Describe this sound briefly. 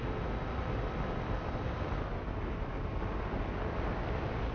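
Airstream rushing over the microphone of a camera riding on an RC plane in flight, a steady loud rush.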